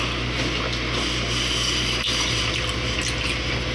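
Steady low electrical hum with faint soft clicks, and one sharper click a little past halfway.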